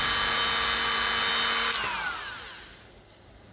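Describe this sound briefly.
Rotary tool on a flexible shaft running with a steady high whine.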